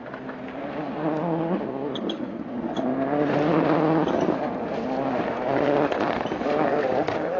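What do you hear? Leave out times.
Ford Focus RS WRC rally car's turbocharged four-cylinder engine revving hard, its pitch repeatedly climbing and dropping through gear changes and lifts.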